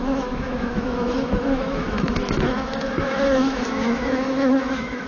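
Many honeybees buzzing around an open hive: a steady drone whose pitch wavers as bees fly past close by. A few brief knocks come partway through and again near the end.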